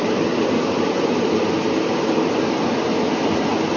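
Steady, even mechanical noise of workshop machinery running, with no breaks or individual knocks.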